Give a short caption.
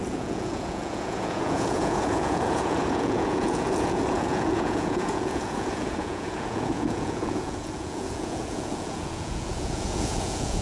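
Golf cart driving hard on a gravel driveway, its running noise and tyres on loose gravel in a steady rumble that swells and fades as it comes close and pulls away, several times over.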